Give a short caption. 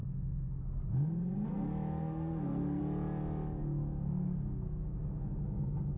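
6th-gen Camaro SS's V8 heard from inside the cabin at highway cruise.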